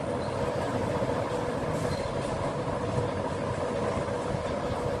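Steady mechanical hum with a low rumble underneath, holding an even pitch throughout.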